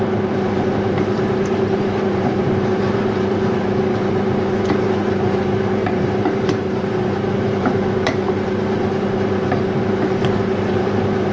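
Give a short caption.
Wooden spoon stirring bow-tie pasta and sauce in a pan, with scattered knocks and scrapes of the spoon against the pan, over a steady two-tone hum from a kitchen appliance.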